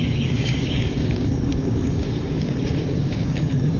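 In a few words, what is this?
animal call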